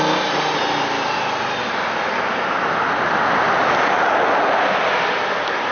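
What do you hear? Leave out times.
Lamborghini Gallardo Spyder's V10 engine being revved.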